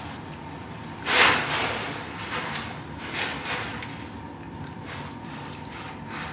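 Water boiling in a steel wok with raw chicken livers in it, a steady low bubbling. A short burst of noise comes about a second in, then a few sharp clicks as metal tongs stir the livers against the wok.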